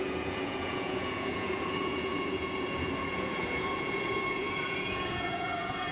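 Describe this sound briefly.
Adelaide Metro 4000 Class electric multiple unit pulling into a platform, with a steady rumble of wheels on rail.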